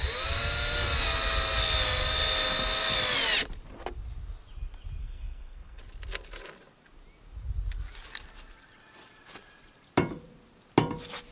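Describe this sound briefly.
Porter-Cable 20V cordless drill driving screws into a plastic tail light lens.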